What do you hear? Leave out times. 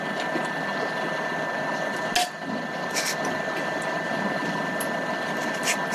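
Eating sounds: quiet chewing of stir-fried instant noodles, broken by a handful of sharp clicks and knocks of wooden chopsticks against a wooden board and a small bowl, over a steady background hiss.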